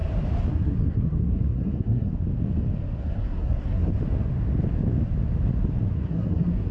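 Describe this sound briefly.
Rushing airflow buffeting a wing-mounted camera's microphone in hang glider flight: a steady, rumbling wind noise.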